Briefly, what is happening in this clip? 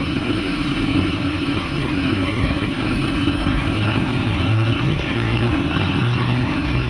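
Helicopter engine and rotor heard from inside the cabin as the helicopter lifts off and climbs.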